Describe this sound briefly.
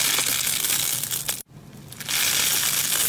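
Hands squeezing, poking and pressing slime, giving dense runs of crackling and popping with squelching in between. It comes in several short takes that break off abruptly.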